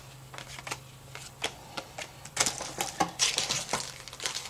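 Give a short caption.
Pokémon trading cards being handled and slid over one another, giving soft light clicks and rustles.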